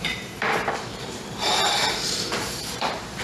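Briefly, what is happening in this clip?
Kitchen items being handled on a countertop: several sharp knocks as containers and utensils are picked up and set down, with rubbing and shuffling sounds in between.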